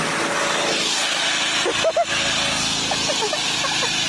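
Riding lawn mower engine running steadily, dropping away after about a second. A sharp knock comes about two seconds in, and short high-pitched calls follow near the end.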